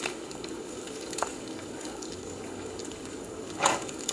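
A fork prodding soft, fully cooked pig feet and tails in a glass baking dish: faint wet squishing with a few light clicks, the loudest one near the end.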